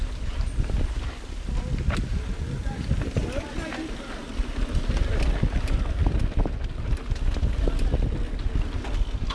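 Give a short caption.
Mountain bike rolling fast down a dirt singletrack: wind buffeting the camera microphone with a constant rattle and knocking of the bike over bumps and roots.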